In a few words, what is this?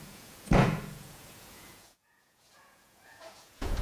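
cake pan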